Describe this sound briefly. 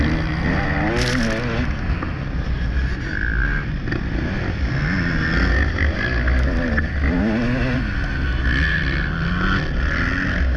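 Motocross bike engine heard on board during a race, revving up and down over and over through the gears and corners, dipping briefly a few times when the throttle is shut.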